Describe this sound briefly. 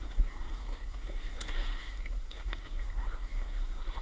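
Water lapping and splashing against a kayak hull, with a steady low wind rumble on the microphone.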